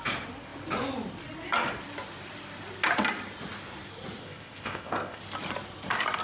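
Split firewood planks knocking and clattering as they are handled and pushed into the fireboxes under wood-fired pilaf cauldrons: several sharp knocks a second or so apart, over a steady low hum.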